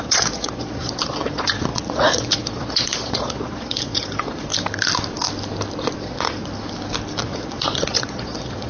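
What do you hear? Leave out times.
Close-up eating of steamed mud crab: irregular sharp cracks and clicks as the shell and legs are broken open and bitten, with chewing of the crab meat.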